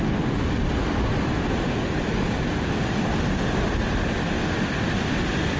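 Steady wash of ocean surf on a beach, with wind rumbling on the microphone.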